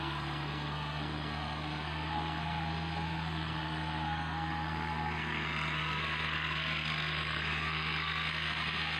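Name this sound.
car engine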